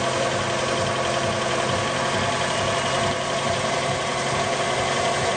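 Fordson Major tractor engine running steadily under load, belt-driving an Ajuria threshing machine off its pulley, with the thresher running at the same time.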